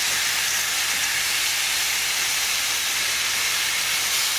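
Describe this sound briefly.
Marinated chicken breasts sizzling steadily in a hot, smoking cast-iron grill pan: an even, high hiss of oil and juices frying.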